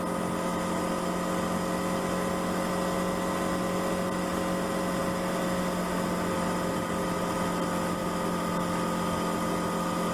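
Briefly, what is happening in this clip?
Honda CB500X's parallel-twin engine running at cruising speed while the bike is ridden.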